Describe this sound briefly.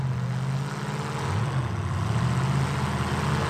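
Several demolition-derby trucks' engines revving, their pitch rising and falling again and again as the trucks push and spin in the dirt.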